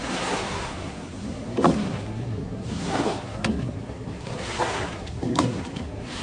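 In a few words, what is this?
lake waves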